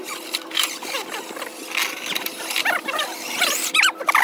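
Small electric motor and geartrain of an RC rock crawler whining in short bursts that rise and fall in pitch as the throttle is worked on a climb. Sharp clicks of the truck knocking against the rocks come in between, with the busiest whining near the end.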